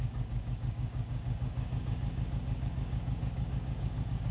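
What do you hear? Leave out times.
1953 MG TD's freshly rebuilt four-cylinder engine running steadily at a raised idle, its throttle held open by a pedal clamp and nudged up slightly. The revs are raised so the full ignition advance can be read while setting total timing.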